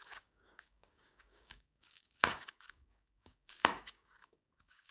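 White foam packaging sleeve being torn open by hand: soft crackling with two sharper rips, about two and a half and four seconds in.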